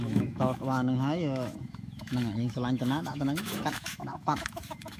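A man talking in short spurts over a steady low hum that is heard on its own just before he starts.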